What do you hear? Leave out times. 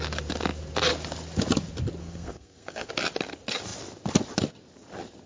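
Snowskate deck slapping down and scraping on packed snow, with boots crunching, in a string of short knocks and scuffs.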